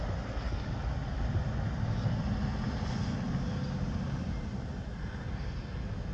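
Diesel engine of a semi tractor hauling a tanker trailer running as the truck pulls away and turns onto the road, a steady low rumble that fades slightly over the last few seconds.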